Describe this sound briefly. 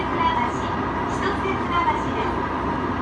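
Inside an Odakyu 2000 series electric commuter train accelerating.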